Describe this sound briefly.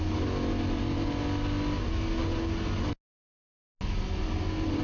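Porsche 911 (993) 3.6-litre air-cooled flat-six heard from inside the cabin under hard driving, its note climbing in long pulls and dropping back at gear changes a few times.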